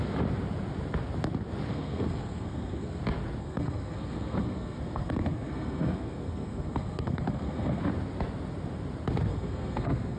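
Aerial fireworks shells bursting in an irregular string of sharp bangs, one or two a second, over a steady low rumble.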